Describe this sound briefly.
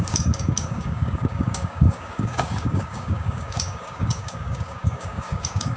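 Paper cutter blade cutting through a thin cardboard toothpaste box, giving scattered small clicks and scrapes over a steady fan hum with irregular low rumbling.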